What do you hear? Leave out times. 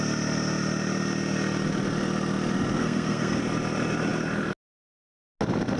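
Small motorbike engine running steadily under way, with road and air rush.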